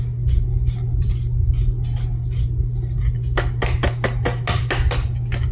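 Small paintbrush brushing excess embossing powder off cardstock: soft light strokes, with a quick run of sharper flicks against the paper between about three and a half and five and a half seconds in, over a steady low hum.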